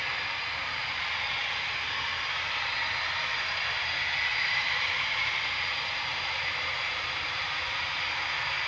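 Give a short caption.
Eurofighter Typhoon's two EJ200 turbofan engines running at low taxi power: a steady jet rush with a thin high whine, slowly growing louder.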